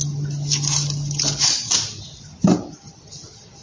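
Paper wrapper of a block of butter being torn and peeled open, a quick series of crackly rips over the first couple of seconds. A single knock follows near three seconds in.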